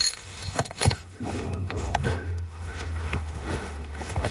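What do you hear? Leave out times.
Irregular clicking, knocking and scraping of metal and plastic car pedal-box parts being handled and fitted by hand under the dashboard.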